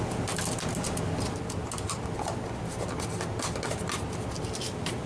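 Small screws and parts clicking and rattling against each other as a parts bin is searched through by hand: a quick run of light clicks that thins out toward the end.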